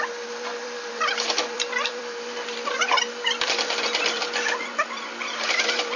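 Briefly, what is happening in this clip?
Vegetables sizzling and crackling in a wok over a gas burner, with a metal spatula scraping and clinking against the pan now and then, over a steady hum.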